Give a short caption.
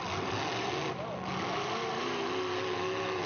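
Several demolition derby cars' engines revving up and down over and over as the cars drive and ram one another, loud and overlapping, over a steady rush of noise.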